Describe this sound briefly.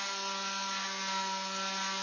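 Electric woodworking power tool starting up and running at high speed through wood.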